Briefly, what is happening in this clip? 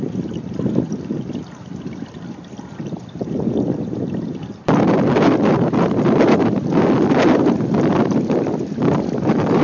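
Outdoor sound that changes abruptly several times. In one stretch, a plastic ice scraper rasps again and again across the iced-over rear window of a pickup truck.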